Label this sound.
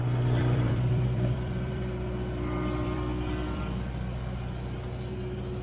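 excavator engine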